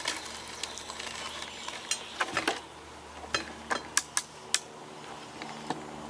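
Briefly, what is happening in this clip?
Vintage Pexto No. 112 ratcheting brace turning an auger bit into a wooden board to cut a countersink: irregular clicking and creaking from the brace and the cutting bit.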